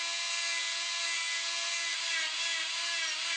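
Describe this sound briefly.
Angle grinder with a sanding disc grinding walnut to shape a spoon.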